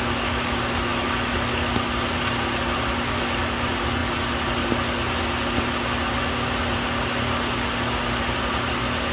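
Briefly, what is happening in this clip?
Steady mechanical hum with a low drone and hiss, like a running fan.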